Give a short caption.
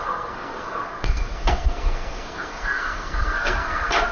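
Birds calling outdoors: many quick, short chirps in a busy, repeating chatter. There are a couple of sharp knocks, and wind now and then rumbles on the microphone.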